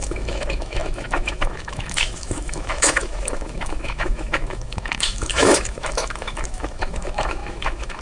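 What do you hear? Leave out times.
Close-up eating of glass noodles in chilli sauce.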